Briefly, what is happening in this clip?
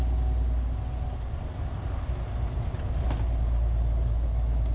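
MAN TGX 470 truck's straight-six diesel engine running steadily under way, heard inside the cab with a deep rumble and road noise.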